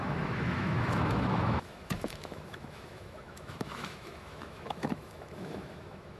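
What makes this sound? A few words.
footsteps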